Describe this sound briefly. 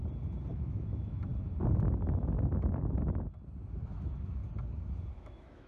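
Tower fan blowing air straight onto the microphone.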